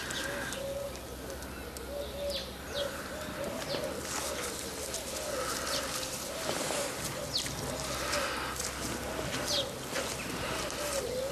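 Alpacas humming: many short, soft hums that rise and fall in pitch, one after another and overlapping. Small birds chirp now and then.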